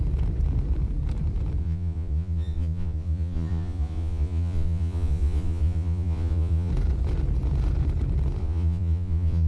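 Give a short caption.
Steady low rumble of a car driving over stone paving, heard from inside the cabin: tyre and engine drone with no distinct events.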